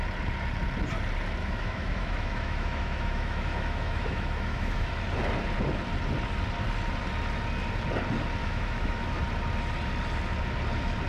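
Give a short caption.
Heavy diesel engines running.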